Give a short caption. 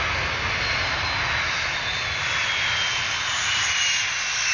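Jet airliner's engines growing steadily louder as it approaches.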